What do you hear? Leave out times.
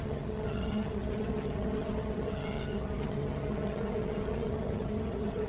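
Steady buzzing hum of a dense swarm of lake flies.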